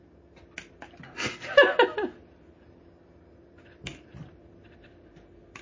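Plastic spray bottle trigger clicking and spraying, with a short hiss and a cry that falls in pitch about one and a half seconds in, over a steady low hum.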